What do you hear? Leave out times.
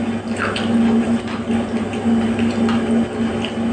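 Metal chopsticks working through a wet, dressed carrot and salmon salad in a ceramic bowl, with soft squishing and a few sharp clicks against the bowl.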